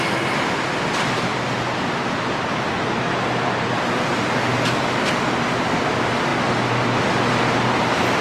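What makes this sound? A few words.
train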